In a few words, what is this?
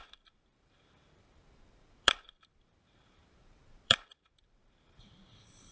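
pistol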